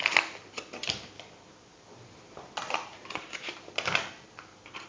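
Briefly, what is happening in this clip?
Butter wrapper crinkling and rustling in a series of short, faint spurts as it is peeled open and a piece of butter is taken off it.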